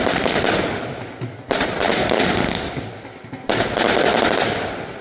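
Aerial fireworks bursting in three volleys about two seconds apart, each a sudden bang followed by a dense rapid crackle that dies away over about a second.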